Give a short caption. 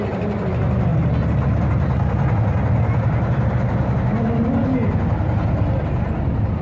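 Lanz Bulldog tractor's single-cylinder hot-bulb two-stroke engine running steadily as it drives slowly past, with voices in the background.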